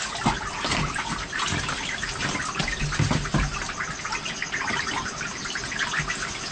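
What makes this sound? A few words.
water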